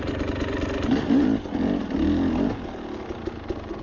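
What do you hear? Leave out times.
KTM dirt bike engine running, idling between repeated throttle blips that make the pitch rise and fall.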